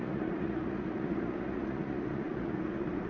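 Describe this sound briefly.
Steady background hum and hiss with one constant low tone, unchanging throughout, like a fan or other running machine.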